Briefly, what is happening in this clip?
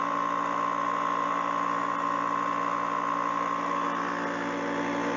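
Top Craft TCK 182 small electric air compressor running continuously, a loud steady motor-and-pump drone.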